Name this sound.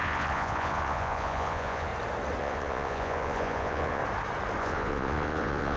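wind noise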